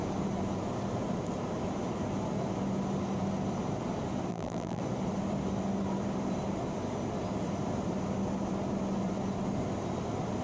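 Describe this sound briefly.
Steady low mechanical rumble.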